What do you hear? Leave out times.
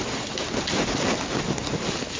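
Hands working a loose mound of excelsior (wood wool) on a chair seat: a steady crackly rustling of the fine wood shavings.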